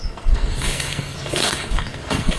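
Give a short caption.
Barbed fence wire being handled and pulled, with a scattering of short clicks and rattles, over two stretches of low rumbling wind noise on the microphone.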